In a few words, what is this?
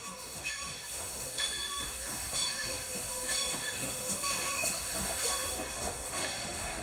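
locomotive bell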